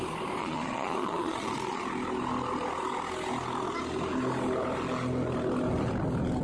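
Helicopter running on the pad at flight speed: a steady engine and rotor hum. About five and a half seconds in, a deeper rumble of rotor wash rises as it begins to lift off.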